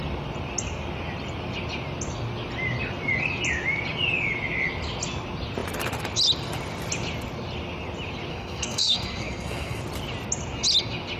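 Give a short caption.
A sparrow chirping.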